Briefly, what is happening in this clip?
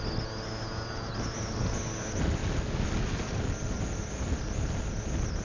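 Scooter engine pulling away and gathering speed.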